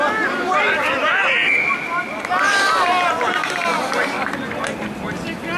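Rugby players shouting short calls to one another around a ruck, several voices overlapping.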